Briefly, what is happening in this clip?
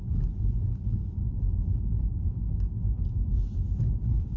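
Low road and engine rumble of a Mercedes-Benz GLE SUV driving, unbroken and jagged in level.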